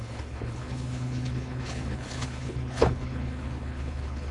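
A wooden 2x3 board knocks once against the ceiling about three seconds in as it is held up into place, over a steady low hum.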